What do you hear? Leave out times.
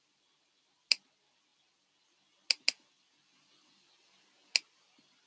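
Computer mouse clicking.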